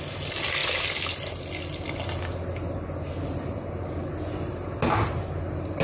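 Hot water poured from a kettle into a pot of simmering vegetables, splashing in the first couple of seconds and then running on as a softer, steady trickle. Two short, louder knocks come about five and six seconds in.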